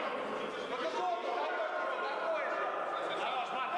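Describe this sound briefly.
Players' voices shouting and calling over one another in a large indoor sports hall, with thuds of a football being kicked on the turf.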